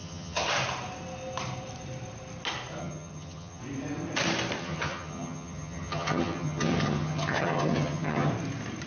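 Scattered knocks and clatter of wire and metal pliers being handled on a wooden bench, about seven separate knocks, the loudest a thump about seven and a half seconds in. Faint voices in the background.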